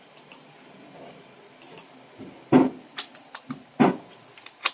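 Scattered light clicks and taps, with two louder knocks about three and four seconds in, followed by a few quicker clicks near the end.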